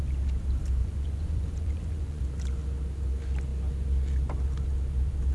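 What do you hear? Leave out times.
Steady low rumble on the microphone, with a few faint clicks and taps as gloved hands work a hook out of a caught fish.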